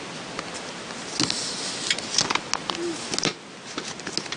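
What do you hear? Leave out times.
Scattered sharp clicks and taps of a phone being handled against the glass of a small turtle tank.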